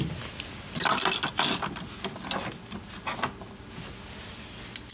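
Metal hand tools clinking: Torx bits and a ratchet handled and set down on the engine, with a quick cluster of sharp clinks about a second in, then a few scattered clicks.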